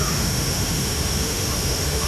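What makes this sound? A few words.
crow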